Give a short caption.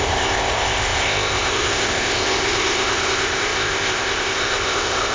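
VW Vanagon 1.9 L water-cooled flat-four (wasserboxer) engine idling.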